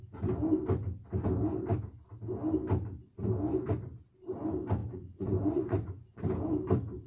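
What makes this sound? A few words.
washing machine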